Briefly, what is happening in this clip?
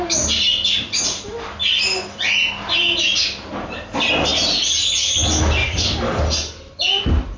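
Budgerigars chattering and warbling in quick chirpy bursts, with a dull thump late on.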